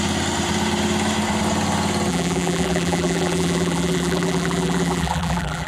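Lawn tractor V-twin engine with straight dual exhaust pipes and no muffler, idling steadily, then dying away about five seconds in as its whine glides down.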